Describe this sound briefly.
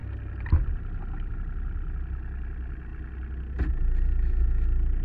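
The boat's engine running, heard muffled through the water as a steady low hum.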